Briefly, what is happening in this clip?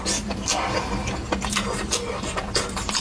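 Close-up eating sounds of a person biting into and chewing a thick slab of braised pork belly: many sharp mouth clicks and smacks, with three longer, noisier stretches of biting and chewing, over a faint steady hum.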